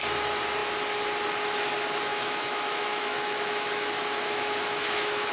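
Steady hum with a constant tone and a faint even hiss from the idling TIG welder's cooling fan, with a brief burst of hiss right at the start.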